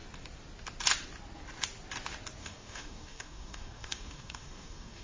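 Plastic pieces of a Super Square-1 twisty puzzle clicking and clacking as its layers are turned by hand: irregular small clicks, with a louder clack about a second in.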